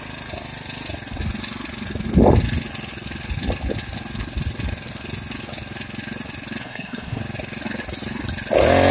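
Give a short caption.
Small motorized-bicycle engine running at a steady idle.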